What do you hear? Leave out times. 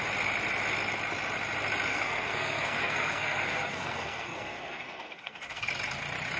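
Diesel engine of an Escorts hydraulic mobile crane running steadily while it lifts and carries a heavy load.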